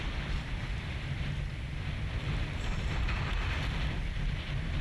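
Strong gusty wind rumbling on the microphone, with the hiss of wind-driven chop; a gust swells about two and a half seconds in.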